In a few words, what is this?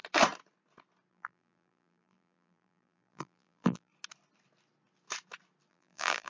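foil wrapper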